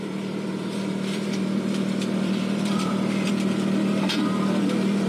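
A steady mechanical hum that grows slowly louder, with a few light clicks and knocks on top, the sharpest about four seconds in.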